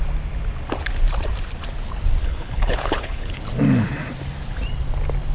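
A small hooked bass splashing and thrashing at the water's surface as it is reeled in to the bank, in bursts around two and a half to three and a half seconds in, over a steady low wind rumble on the microphone.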